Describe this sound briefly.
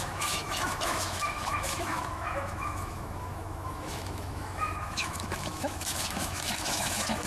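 Young German Shepherd puppy whining in high, held tones, broken by short sharp yips.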